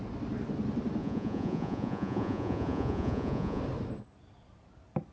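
Hand squeezing and mixing salted chopped onion in a bowl, a steady wet crunching and rustling. It cuts off about four seconds in, followed by quiet and one sharp click.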